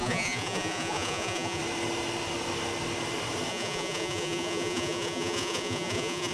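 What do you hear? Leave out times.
Vacuum cleaner sucking dust out of a laptop's cooling fan.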